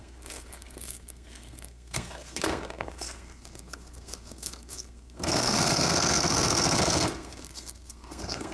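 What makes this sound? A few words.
sewing machine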